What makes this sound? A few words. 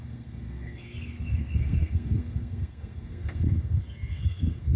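bird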